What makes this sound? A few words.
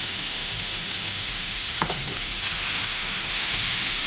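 frying onions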